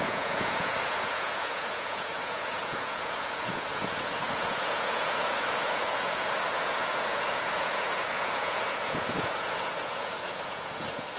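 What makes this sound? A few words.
gravel pouring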